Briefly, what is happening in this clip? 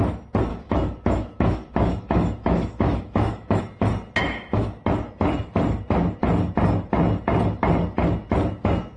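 A hand-held stone repeatedly pounding dried salted beef against a porous stone slab, crushing it into shredded machaca.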